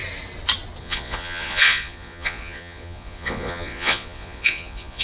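Scattered small clicks and ticks of a utility knife being handled. The loudest click comes about one and a half seconds in.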